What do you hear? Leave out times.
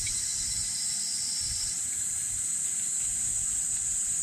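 Steady high-pitched drone of insects calling in summer vegetation.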